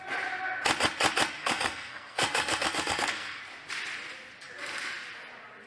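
Airsoft electric gun firing two full-auto bursts, each about a second long at roughly ten shots a second, with a short pause between them.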